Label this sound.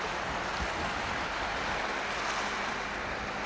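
wind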